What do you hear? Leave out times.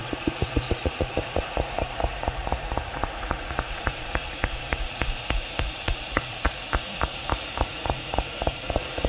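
Electroacoustic improvised soundscape.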